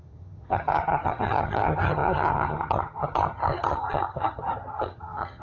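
A group of people laughing at a joke's punchline: the laughter breaks out about half a second in and slowly dies down, with a short low thump about one and a half seconds in.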